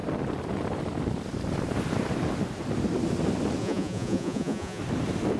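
Wind buffeting the microphone, a low steady noise, over the wash of sea waves.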